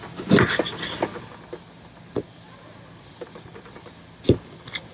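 Kitchen knife slicing a lemon on a wooden cutting board: a few faint knocks of the blade against the board, the sharpest about four and a half seconds in.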